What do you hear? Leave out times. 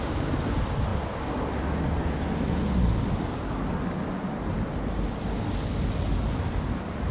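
Steady rushing noise of wind on the microphone.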